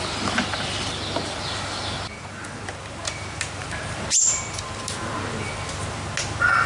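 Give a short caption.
Light knocks and rustles of thin sticks being handled and worked against wooden posts, with one sharp crack.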